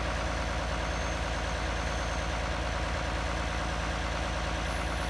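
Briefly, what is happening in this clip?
International Farmall 966 tractor's engine running steadily at idle.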